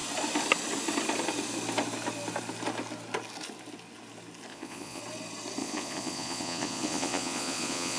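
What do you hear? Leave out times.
Power wheelchair's electric drive motors running with a steady hum and whine as its wheels roll over block paving.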